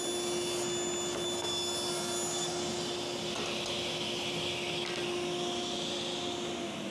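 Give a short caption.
Cabinet table saw running.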